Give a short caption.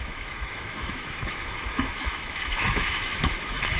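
Rushing whitewater rapids around a kayak, with waves breaking and splashing over its bow.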